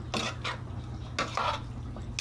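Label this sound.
stirring pot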